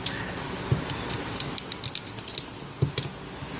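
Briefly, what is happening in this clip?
Small clicks and taps of fingers and tools on the parts of an opened iPhone 4 during disassembly.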